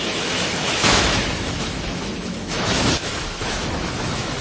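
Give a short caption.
Car crash sounds.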